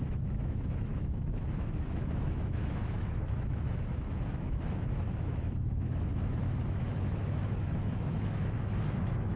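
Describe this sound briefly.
A motorcycle running at cruising speed with wind rushing over the microphone, a steady low drone throughout.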